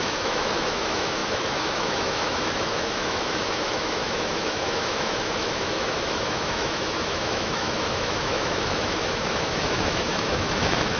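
Heavy rain falling steadily, a dense even hiss. A low rumble rises about nine seconds in.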